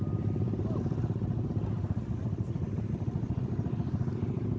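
A small engine running loudly and steadily, its rapid firing pulses continuing throughout.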